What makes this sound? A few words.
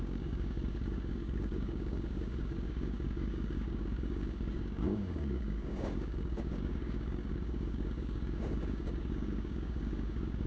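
motorcycle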